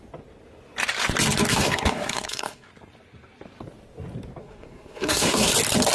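A car tyre rolls over small plastic toy trucks and crushes them, giving a dense crackling crunch of breaking plastic about half a second in that lasts under two seconds. About four and a half seconds in, a plastic toy hammer is flattened under the tyre with a second crackling crunch of similar length.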